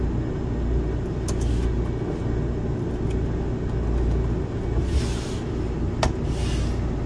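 A steady low background hum, with a few faint sharp clicks and two short brushing noises.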